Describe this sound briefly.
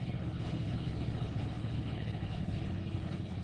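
Motorcycle engine running steadily while riding slowly in town traffic, heard from on the bike.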